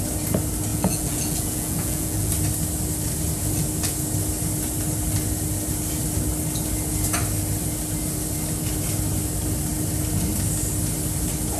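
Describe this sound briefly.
Restaurant table sound: a steady sizzling hiss over a constant low hum, with a few light clicks of chopsticks and dishes.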